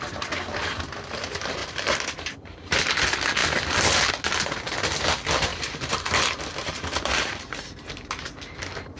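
Thin plastic bags holding model-kit runners crinkling and rustling as they are handled and opened, with small plastic clicks. The loudest crinkling comes about three and a half seconds in.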